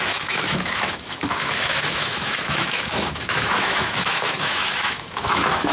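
Large diamond painting canvas crinkling and rustling as it is rolled up by hand, with irregular crackles, getting louder near the end.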